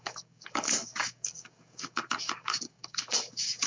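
A seam ripper nicking and tearing the threads of a treated burlap canvas, making it fray: a series of short, soft snips and scratches, the sharpest about a second in and more of them in quick succession in the second half.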